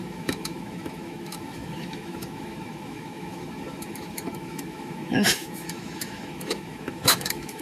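Ballpoint pen scratching on paper and the light metallic clinks of a handcuff chain as the handcuffed hands draw, over a steady low hum. A few sharp clicks stand out, the loudest about halfway through and near the end.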